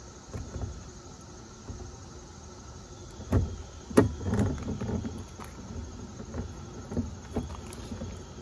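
Knocks and scraping as a tow mirror is worked into its mount on a pickup door. The two sharpest knocks come about three and a half seconds in, followed by a run of softer knocks and rubbing.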